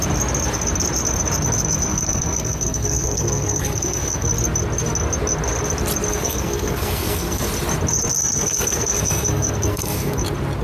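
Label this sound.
insect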